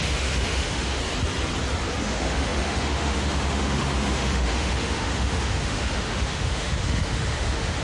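Steady rushing noise of an open city street, with a low rumble throughout and no distinct events.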